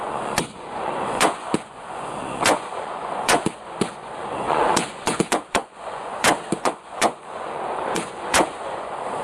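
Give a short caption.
Consumer firework cakes firing one after another.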